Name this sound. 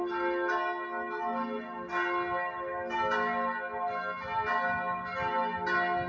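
church bell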